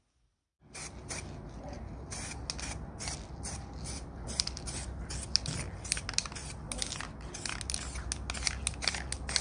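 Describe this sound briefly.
Cloth rubbing over the painted rim of an old washing mangle's cast-iron wheel: quick, irregular scratchy strokes over a steady low hum.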